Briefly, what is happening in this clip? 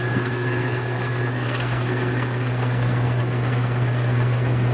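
Jerr-Dan flatbed tow truck's hydraulic winch running as it pays out cable and the car rolls back down the bed. The truck's engine and hydraulics make a steady drone with a thin, steady high whine over it.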